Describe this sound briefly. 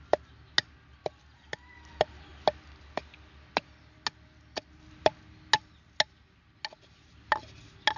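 Wooden pestle pounding dried red chili in a mortar.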